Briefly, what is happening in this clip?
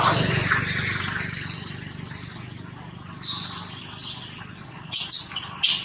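Birds calling: a few scattered high chirps.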